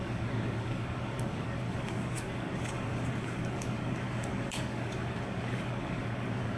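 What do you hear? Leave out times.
Steady low room hum with a few faint clicks and crinkles as a wart-removal bandage is handled and peeled.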